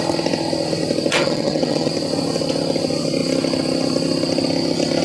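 Single-cylinder two-stroke DLE 55cc gas engine of a giant-scale Great Planes Revolver RC airplane running at a steady pitch in flight. There is one sharp click about a second in.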